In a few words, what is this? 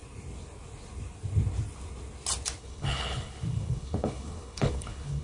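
masking tape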